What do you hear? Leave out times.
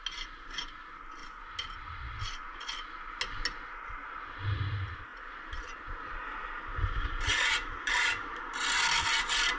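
A hand tool rubbing and scraping over brick and mortar in quick rasping strokes.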